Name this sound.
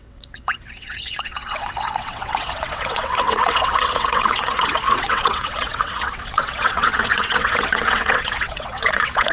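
pouring liquid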